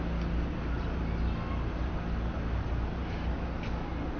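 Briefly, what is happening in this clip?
City street traffic.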